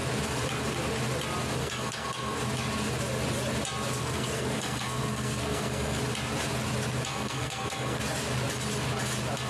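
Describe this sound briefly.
Metal spatulas clicking and scraping on a hot teppanyaki griddle as rice is chopped and stirred, over a steady sizzle of frying. A steady low hum runs underneath.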